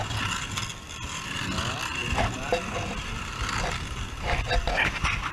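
Slot cars running on a wooden routed track: a steady electric whir with clicking and rattling, and one sharp knock about four and a half seconds in.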